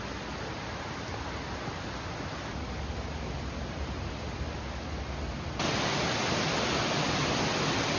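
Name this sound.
waterfall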